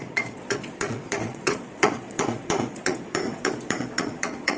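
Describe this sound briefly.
Hammer tapping a new oil seal into the rear axle's wheel-bearing housing.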